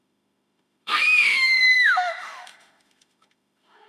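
A person's scream starts suddenly about a second in. It is high-pitched and held for about a second, then falls sharply in pitch and fades away.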